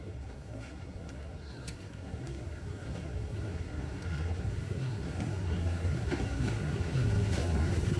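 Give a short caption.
A car driving past on a cobblestone street.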